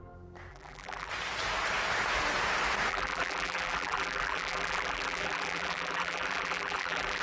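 Audience applauding at the end of an operatic aria: the orchestra's last chord fades and the clapping breaks out about half a second in, then holds steady.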